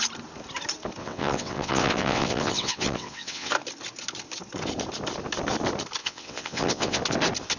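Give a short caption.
Recycled stone hardcore being unloaded by hand from the back of a van: a dense, irregular clatter of stones knocking together.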